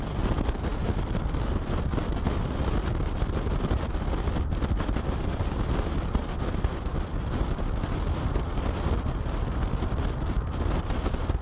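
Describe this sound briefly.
Car driving at speed, heard through a rear-mounted GoPro: steady wind buffeting on the microphone over a constant rumble of road and engine noise.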